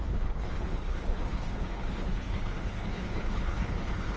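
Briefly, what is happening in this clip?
City street ambience: road traffic running past, with people's voices in the background.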